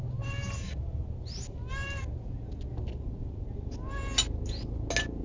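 A cat meowing three times, short pitched calls a second or two apart, with a sharp clink of a utensil on a pot about two-thirds of the way through.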